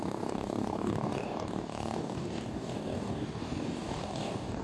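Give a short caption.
Racing ride-on lawn mower engines running hard.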